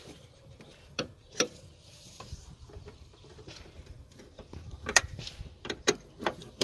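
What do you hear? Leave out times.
Steel combination spanner clicking and clinking on the bolts and surrounding metal as the bolts holding the car's wiper motor are undone: scattered sharp metal clicks and knocks.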